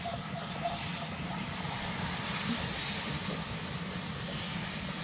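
Cold milk poured into a hot butter-and-flour roux in a cast-iron skillet, hissing and sizzling steadily, the hiss swelling louder in the middle as more milk goes in.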